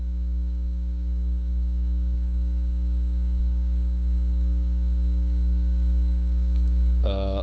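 Loud, steady electrical mains hum with a ladder of evenly spaced overtones, carried in the audio line of the corded microphone.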